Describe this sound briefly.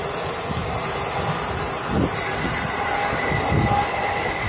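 Amtrak Vermonter's Amfleet passenger cars rolling past on the rails and away, a steady rumble of wheels on track with a high hiss on top.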